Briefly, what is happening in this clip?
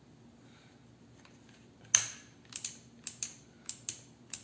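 Plastic clicks from a Fakir hand blender's handle and switch being pressed and snapped together during reassembly: one sharp snap.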